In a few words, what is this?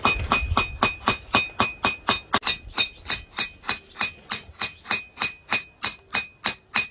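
hammer; belt grinder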